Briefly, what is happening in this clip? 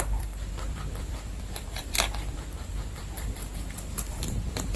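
A rabbit nibbling and crunching a cauliflower leaf: faint, irregular crisp bites and chews, a few sharper crunches among them.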